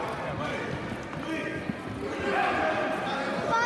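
Voices calling out in a large sports hall, with a few dull thuds.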